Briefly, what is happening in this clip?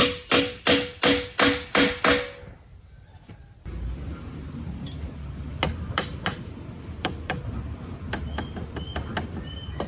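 Claw hammer driving a nail through a wooden brace into a wooden pole.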